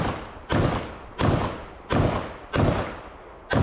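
Gunshots from a firearm on a shooting range: six shots, mostly about 0.7 seconds apart with a slightly longer pause before the last, each with an echoing tail.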